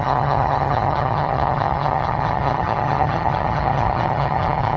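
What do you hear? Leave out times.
Model railroad diesel locomotive's engine sound, running steadily with a constant low hum and slowly fading as the locomotive pulls away.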